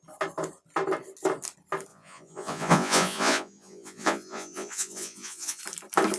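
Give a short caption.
Self-adhesive bat protection filament tape going onto a cricket bat: its backing sheet crinkles and crackles as it is peeled and handled, with scratchy rubbing as a cloth presses the tape down. It comes in irregular bursts with a couple of short pauses.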